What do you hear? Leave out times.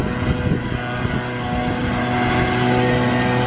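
A large engine running at a steady speed, its pitch unchanging, with irregular wind rumble on the microphone.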